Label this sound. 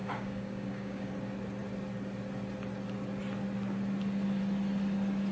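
machine hum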